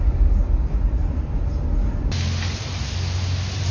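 Low road rumble inside a moving car's cabin. About two and a half seconds in it cuts suddenly to an even hiss of heavy rain.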